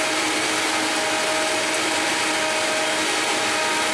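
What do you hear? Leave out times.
High-speed countertop blender switched on and blending a thick green smoothie.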